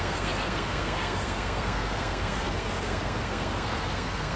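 Steady low outdoor rumble with a few faint, short bird chirps high above it.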